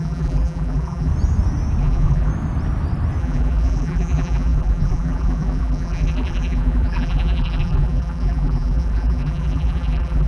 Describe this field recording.
Mitten in der Natur, doch vielfach kultiviert und polyphon genutzt: Das Summen von Insekten, die Schreie von Möwen, Frösche, die quaken, dazu Schritte und Räder über den Kiesweg, Rufe von einem nicht sichtbaren Sportpaltz, in die Idylle klingen Kirchenglocken. Die Glocken, die Rufe, sie verfangen sich in Echos, obwohl das Gelände eher flach scheint, und sie wirken nahe, obwohl ihre Distanz eigentlich gross ist: Nähe und Ferne verweben sich in einer eigentümlichen akustischen Topographie. Art and the City: Jorge Macchi (Limmat, 2012)